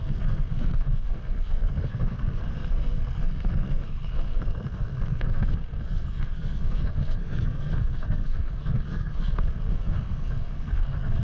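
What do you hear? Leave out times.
Wind buffeting the microphone as a mountain bike rolls over a snowy, stony trail, with a steady low rumble and many small clicks and rattles from the tyres and bike over the rocks.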